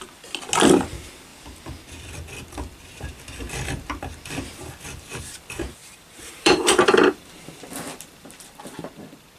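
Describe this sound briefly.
A flat hand file shaping a hickory axe handle held in a vice, with rasping push strokes on the wood.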